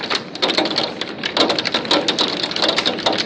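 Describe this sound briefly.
Hail pelting a wooden deck and the doorway around it: a dense, continuous clatter of many small stones striking the boards, mixed with heavy rain.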